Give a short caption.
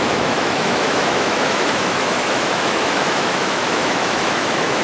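Steady rush of ocean surf breaking and washing through the shallows.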